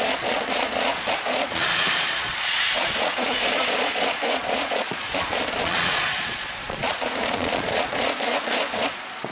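Blue protective plastic film being applied to aluminium discs on a film-covering machine, giving dense, rapid crackling over a steady machine running underneath. Hissy swells come about two seconds in and again about six seconds in.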